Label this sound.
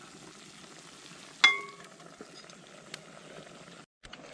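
frying pan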